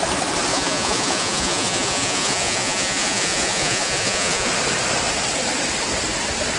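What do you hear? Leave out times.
Small mountain stream cascading over rocks into a shallow pool: a steady rush and splash of water.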